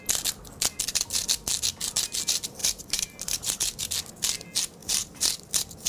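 Hand-twisted seasoning mill grinding over cubed butternut squash: runs of rapid, gritty ratcheting clicks as the mill is twisted back and forth.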